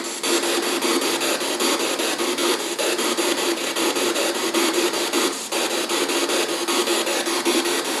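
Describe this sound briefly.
P-SB7 Spirit Box scanning up the FM band, giving a continuous hiss of radio static through an external speaker, broken by a few brief dropouts.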